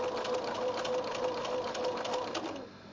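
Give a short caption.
Electric sewing machine stitching a seam through pieced quilt fabric.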